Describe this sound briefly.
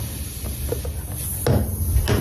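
Needle-nose pliers working at a nail stuck in a car tire's tread, giving a handful of sharp, irregular metal clicks as the jaws grip and slip off the nail head.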